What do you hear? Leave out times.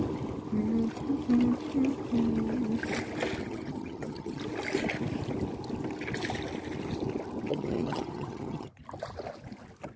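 Wind buffeting the microphone and water moving around a kayak.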